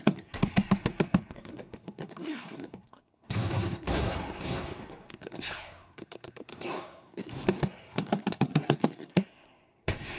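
Battle gunfire: machine-gun bursts of about ten rounds a second, in several strings separated by short gaps, with a longer noisy blast about three seconds in.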